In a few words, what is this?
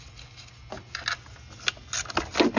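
ratchet wrench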